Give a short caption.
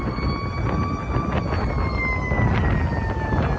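Fire engine siren sounding as the truck passes and pulls away, its tones sliding down in pitch and fading into the distance.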